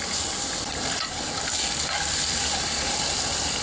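Stir-frying in a pan over a wood fire: a steady sizzle while a spatula stirs the food, with two sharp clacks about a second apart.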